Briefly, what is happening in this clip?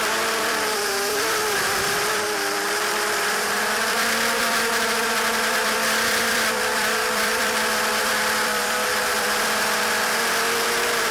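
Brushless motors and 5-inch Gemfan 5040 props of a 250-class racing quadcopter, heard from its onboard camera: a loud, distorted whine whose pitch rises and falls with throttle.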